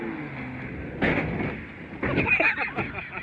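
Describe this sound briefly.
A car engine running faintly.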